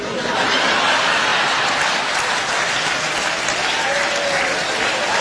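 Audience applauding, the clapping swelling about half a second in and then holding steady.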